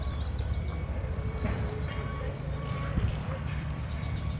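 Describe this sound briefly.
Small birds chirping in quick runs of falling high notes over a steady low background rumble.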